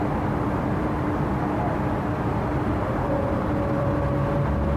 Sounds of unknown professions, boza vendour
Boza is a drink of fermented wheat, its origins date back to quite long ago. by now not much more than an ottoman atavism, it is rare to hear somebody like this man passing thorugh the streets, vending a home made version from a big metal vessel and serving portions to people at their windows.